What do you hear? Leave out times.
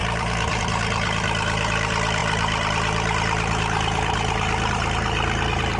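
Volvo Penta 4.3 L V6 marine engine idling steadily on a bench test stand, its water-cooled exhaust spitting water and steam.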